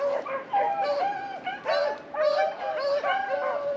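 A pack of beagles baying in overlapping yelps and howls, the sound of hounds running a rabbit's trail.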